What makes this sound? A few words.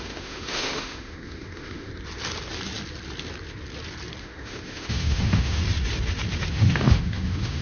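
plastic gloves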